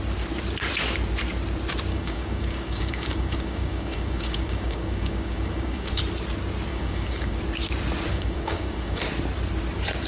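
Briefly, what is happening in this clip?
Sparse sticky clicks and crackles of clear slime squeezed and pulled apart by hand, along with the handling of a plastic slime tub.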